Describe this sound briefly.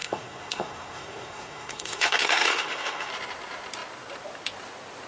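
A screwdriver working the small metal screws of a plastic electrical plug, giving scattered light metallic clicks and clinks.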